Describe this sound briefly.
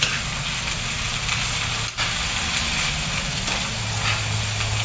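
Bitter gourd and carrots sizzling in a wok, stirred with a metal spatula that scrapes and clicks against the pan now and then.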